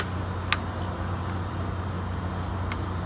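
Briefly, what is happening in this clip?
Scattered sharp metallic clinks of sockets and bolts being handled while the engine mount bracket bolts are started, over a steady low hum.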